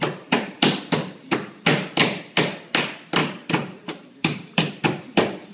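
A baby slapping a wall with his open hands over and over: a run of about sixteen sharp slaps, roughly three a second, evenly spaced and all about equally loud.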